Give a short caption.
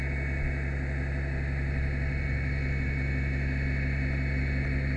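Ladder truck's engine running steadily at a raised speed to power the aerial ladder's hydraulics as the ladder is raised.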